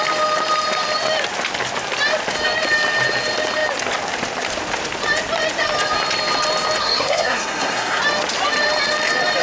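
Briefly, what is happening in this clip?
Running footfalls of a large crowd of marathon runners on the road, a steady patter.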